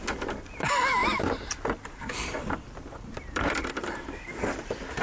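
Plastic inner door card of a motorhome habitation door being handled and fitted against the door: scattered knocks and rubbing, the sharpest about a second and a half and a second in, with another about three seconds in.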